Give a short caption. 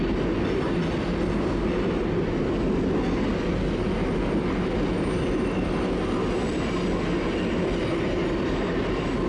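Freight train of loaded hopper cars rolling steadily across a curved steel trestle bridge, making a continuous rumble and rattle of wheels on the steel structure. Faint high-pitched wheel squeals come and go from the curve.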